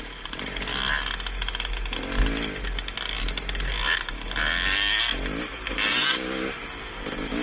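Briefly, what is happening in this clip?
Dirt bike engine revving up and dropping back over and over as it is ridden hard along a trail, with a steady low rumble under it.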